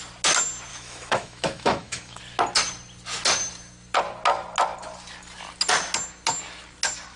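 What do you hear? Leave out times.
Steel hammer driving 10 cm nails at an angle into wooden ceiling joists (toenailing).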